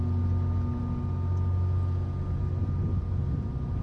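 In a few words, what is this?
ship engine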